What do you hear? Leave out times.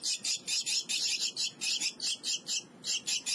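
Javan myna nestling begging.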